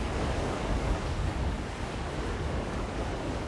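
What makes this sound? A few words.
test tone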